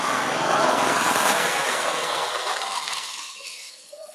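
A motor vehicle's engine passing close by, rising to its loudest about a second in and then fading away over the next few seconds.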